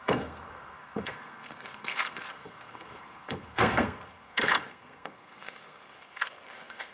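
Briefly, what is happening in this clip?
Handling noise around a solid oak cupboard.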